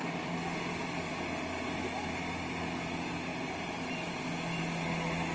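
Rice combine harvester engine running steadily, a constant low drone that holds an even pitch.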